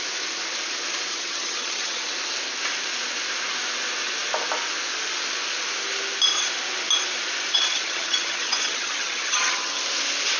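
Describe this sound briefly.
Potato (glass) noodles sizzling in a wok as they are stir-fried, with a steady frying hiss and a metal spatula scraping and clinking against the wok.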